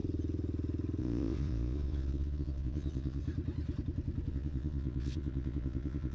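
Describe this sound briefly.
Dirt bike engine under way.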